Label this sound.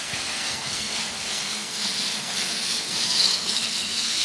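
falling water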